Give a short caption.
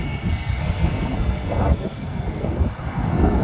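Diesel locomotive idling.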